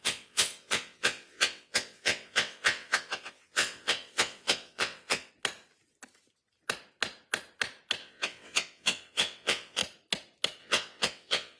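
A handle-less Spyderco high-impact ceramic knife blade chopping into hard wood: rapid sharp strikes, about three a second, in two runs with a short pause about five and a half seconds in.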